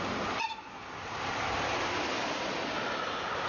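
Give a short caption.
Passenger train approaching and growing louder.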